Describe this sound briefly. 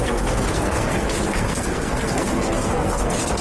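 Steady rain falling: a dense, even hiss flecked with many single drops ticking.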